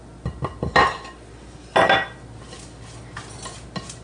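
Rubber spatula scraping and knocking against a glass mixing bowl of batter, with small taps and two sharp clinks about one and two seconds in.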